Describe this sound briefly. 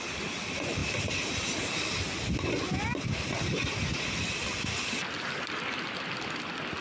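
A stream running, heard as a steady rush of water, with brief voices in the first part.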